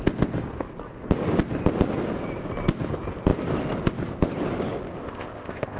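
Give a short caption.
Funke Nishiki Kamuro, a 30 mm, 44-shot firework battery, firing.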